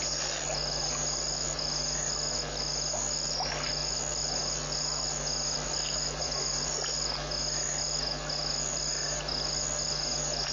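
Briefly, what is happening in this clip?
Crickets chirping in a steady, evenly pulsed high trill, over a low steady hum.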